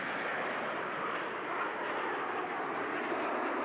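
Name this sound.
jet aircraft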